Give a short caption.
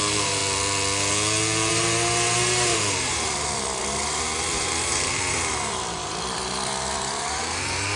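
A small engine running.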